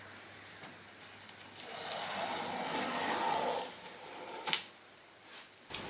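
Cardboard tear strip being pulled along the top of a cardboard box: a steady tearing rasp lasting a few seconds that grows louder, ending in a short click as the strip comes free.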